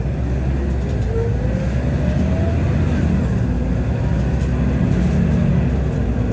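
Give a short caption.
Scania DC9 9.0-litre diesel and ZF Ecomat five-speed automatic gearbox of a Scania N94UB Omnicity bus, heard from inside the saloon, running steadily under way.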